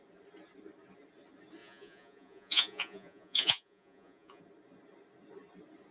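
A can of Modelo Chelada being handled: three short, sharp snaps come about 3 s in, within about a second of each other, over a faint steady room hum.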